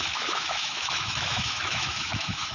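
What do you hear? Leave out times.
Hooves of a pair of yoked bullocks and a wooden plough splashing and sloshing through flooded, muddy field water as they walk steadily, with irregular uneven splashes.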